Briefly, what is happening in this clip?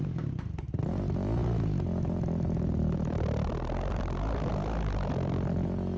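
Dirt bike engine running through an exhaust fitted with a homemade screen spark arrestor.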